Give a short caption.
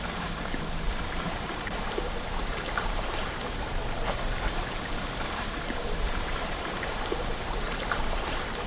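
Pool water splashing and lapping over a low rumble.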